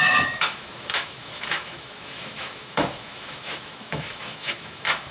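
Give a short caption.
Kitchen work on a wooden table: irregular clinks and knocks of a white enamel bowl and utensils as butter, flour and sugar are worked into a tart dough by hand.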